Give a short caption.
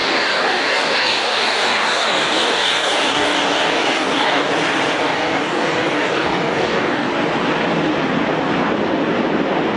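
Boeing E-3 Sentry AWACS's four TF33 turbofan engines at takeoff power as it climbs past.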